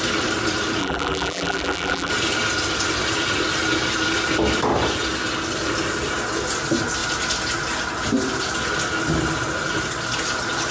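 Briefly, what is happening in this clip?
Kitchen tap running steadily into a sink while mushrooms are rinsed under it, with a few sharp knocks.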